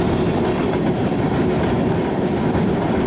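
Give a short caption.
Freight train of open-top coal cars rolling past close by: a steady, loud rumble of steel wheels on the rails, with wheels clacking over the track.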